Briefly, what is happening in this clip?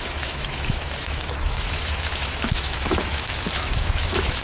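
Chopped onions sizzling and crackling in a wide steel pan over a wood fire, with scattered light knocks.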